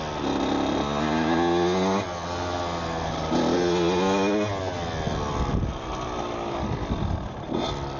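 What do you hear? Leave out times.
Two-stroke dirt bike engine being ridden, revving up in several rising pulls with drops in pitch between them.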